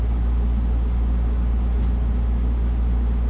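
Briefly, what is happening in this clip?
A steady low machine hum.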